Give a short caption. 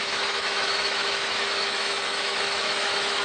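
ABW VGS 70 electric pressure washer running, its water jet hissing steadily against a motorcycle wheel.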